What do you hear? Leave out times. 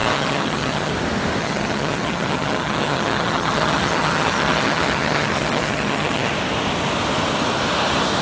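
Small sea waves breaking and washing up a sandy beach: a continuous rush of surf that swells and eases as each wave comes in.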